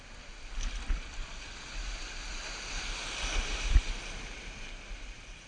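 Shallow ocean surf sloshing, swelling to a wave breaking in white spray against rocks and an inflatable kayak about three to four seconds in, with a dull thump at its peak. Low wind rumble on the microphone underneath.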